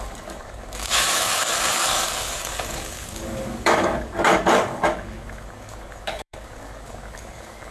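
Hot sesame-oil tempering of fried shallots and curry leaves sizzling in a pot of dry fish curry. A few sharp metal knocks of pan and spoon come about three and a half to four and a half seconds in, then a quieter steady hiss as the curry cooks.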